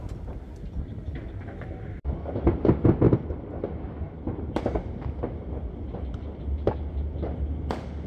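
Fireworks going off: a quick run of bangs about two and a half seconds in, then single bangs every second or two.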